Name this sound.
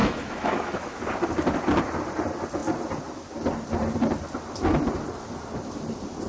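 thunder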